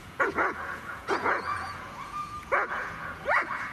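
A dog barking repeatedly, the barks coming in quick pairs about once a second or so.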